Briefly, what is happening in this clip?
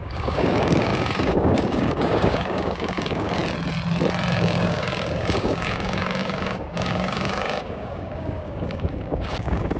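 Off-road truck's engine running hard and rising and falling as the truck drives through shallow water and mud, with wind buffeting the microphone.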